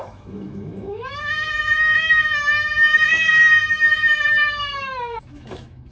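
A cat's long, drawn-out yowl: one steady call of about four seconds that rises in pitch as it begins and falls as it ends.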